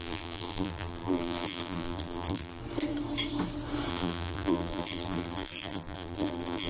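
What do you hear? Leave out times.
A machine motor running steadily with irregular, sharp metallic clicks.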